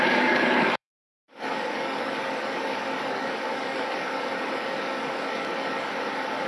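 Dry cement mortar spraying machine running steadily with a continuous mechanical hum. The sound cuts out abruptly about a second in and comes back half a second later, a little quieter.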